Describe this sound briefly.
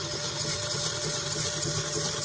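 Motor-driven scale model turbofan engine running on its test stand.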